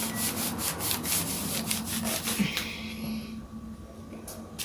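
Small handheld heat press scraping back and forth across a paper cover sheet over a shirt, several rubbing strokes a second, easing off about three seconds in, with a few more scrapes near the end.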